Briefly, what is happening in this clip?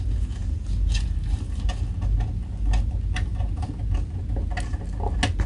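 Netherland Dwarf rabbit kits moving about, their small claws making sparse, irregular light clicks and scratches over a low steady hum.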